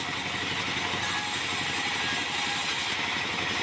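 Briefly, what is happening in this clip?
Bandsaw running steadily, its blade ripping through acacia planks fed by hand.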